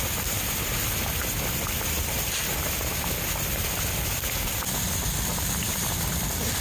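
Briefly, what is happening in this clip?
Soup boiling hard in a steel wok over a wood fire: a steady bubbling, with scattered small clicks.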